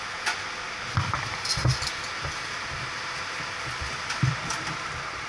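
Steady hiss of wind and motion on the microphone, broken by a scatter of short knocks and thumps, the loudest about a second and one and a half seconds in, typical of a handheld or bar-mounted camera being jostled while riding.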